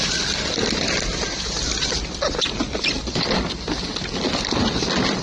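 Footsteps rustling and crackling through dry grass and stubble: irregular sharp crackles, several close together past the middle.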